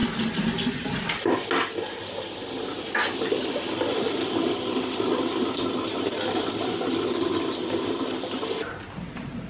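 Kitchen tap running into a stainless steel sink, splashing over a plastic vacuum filter part as it is rinsed and brushed. Three sharp knocks: two close together about one and a half seconds in, and one about three seconds in. The water stops about a second before the end.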